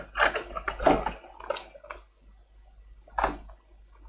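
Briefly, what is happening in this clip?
Irregular rustling and scraping of thick gift-bag paper being handled, with sharp clicks now and then.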